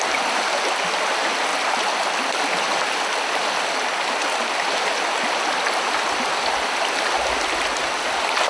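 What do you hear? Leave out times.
Shallow rocky river flowing steadily over stones, a constant rushing wash.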